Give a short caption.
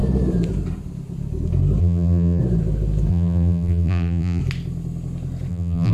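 1998 Jaguar XKR's supercharged 4.0-litre V8 running through an upgraded custom exhaust.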